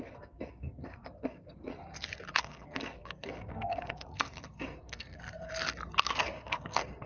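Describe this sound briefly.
Close-up eating of crispy snacks, a rolled wafer and crinkle-cut potato chips: crisp bites and crunchy chewing in clusters of sharp crackles between quieter chewing.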